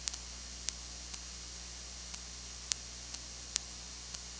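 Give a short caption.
Recording noise with no game sound: a steady low electrical hum under a constant high hiss.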